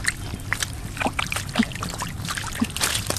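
Small irregular splashes and wet slaps in shallow muddy water, as stranded catfish flop and hands and bare feet work in the mud.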